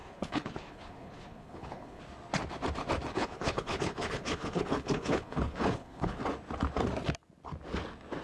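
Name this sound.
boot scraping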